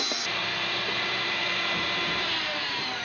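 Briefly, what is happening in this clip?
Flexible-shaft rotary tool whining at speed.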